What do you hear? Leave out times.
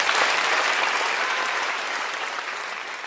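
Theatre audience applauding.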